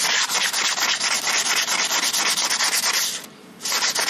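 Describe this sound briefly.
80-grit abrasive paper rubbed by hand across the metal face of a front wheel hub flange in rapid back-and-forth strokes, with two short pauses. It is cleaning rust and build-up off the hub so a new brake disc will sit flat.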